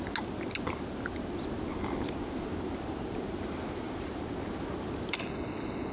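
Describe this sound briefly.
Steady low outdoor background noise.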